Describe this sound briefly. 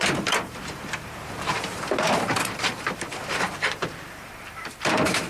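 A van's cab door being opened and a person climbing into the driver's seat with knocks and clicks.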